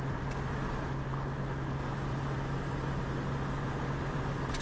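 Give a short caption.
A 1991 Škoda Favorit 135L's 1.3-litre four-cylinder engine heard from inside the cabin, held hard in fifth gear at about 140 km/h and slowly gaining speed. It is a steady, unchanging engine drone over wind and road noise.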